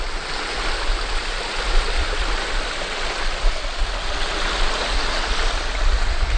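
A mountain stream rushing steadily into natural pools, loud and close, an even hiss of water with a deep rumble underneath.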